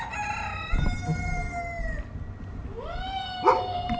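A rooster crowing twice, each crow one long drawn-out call. The first tails off slightly in pitch, and the second starts about three seconds in. There is a low thump about a second in.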